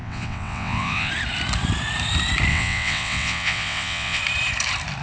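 Radio-controlled car with a giant turtle-shell body driving on asphalt: its motor whine rises in pitch as it speeds up about a second in, then holds steady and drops away near the end, over a low rumble from the road.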